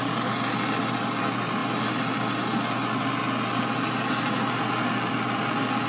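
Handheld gas torch burning with a steady, even hiss while it heats a soldered joint for sweat soldering.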